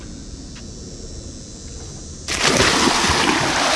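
An American alligator lunges out of the pond water and thrashes as it strikes at the bait, making a sudden loud splashing that starts about two and a half seconds in.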